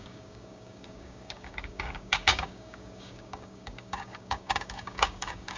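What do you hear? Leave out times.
Irregular small clicks and taps of a screwdriver and small screws on the metal motor bracket of a NuTone door chime base, as the Telechron clock motor is screwed back in place.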